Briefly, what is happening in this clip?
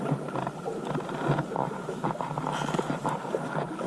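Sea water washing against a rocky shoreline, with scattered clicks and scrapes of shoes and gear moving on the rock.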